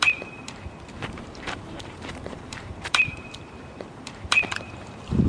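Metal baseball bat hitting tossed balls three times, each a sharp ping with a short ringing tail. A low rumble starts near the end.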